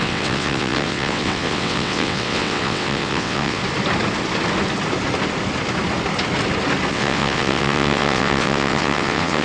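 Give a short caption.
Heavy rain falling steadily: a dense, even hiss of a downpour.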